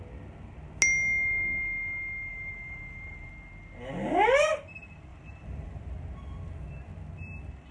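A single bell-like ding strikes about half a second in and rings on as one clear tone, fading slowly over about three seconds. Near the middle a man gives a short vocal sound that rises in pitch.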